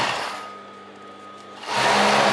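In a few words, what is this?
sewing machine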